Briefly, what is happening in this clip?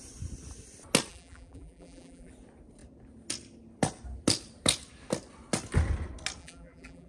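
A sharp knock.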